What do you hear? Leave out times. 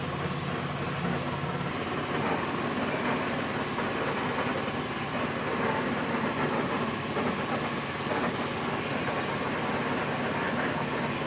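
Hiss of a chrome spray gun's compressed air over a motor running steadily underneath.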